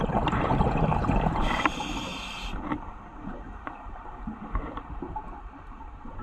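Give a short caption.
Scuba diver breathing through a regulator underwater: three slow breaths, each a rush of exhaled bubbles with a brief hiss, separated by quieter gaps.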